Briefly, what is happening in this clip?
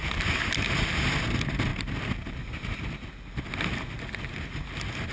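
Strong wind buffeting the microphone over heavy seas rushing and breaking against a ship's steel bow. The sound rises in a few louder surges and falls back between them.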